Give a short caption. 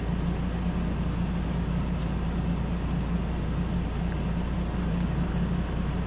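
Window air conditioner running with a steady low hum and fan noise, with a few faint clicks of a fork on a plate.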